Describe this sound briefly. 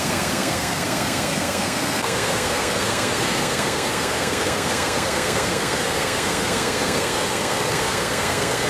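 Steady, loud rush of a waterfall: river water cascading over stepped travertine ledges into pools.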